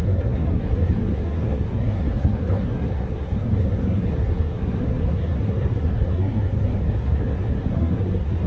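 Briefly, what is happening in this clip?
Steady cabin noise of an Airbus A319-132 climbing: rushing air and the drone of its IAE V2500 turbofans.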